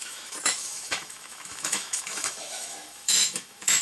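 Loose steel suspension parts (fulcrum pins, nuts and control-arm pieces) knocking and clinking against each other and the metal workbench as they are handled: a few light knocks, then two loud ringing metallic clanks near the end.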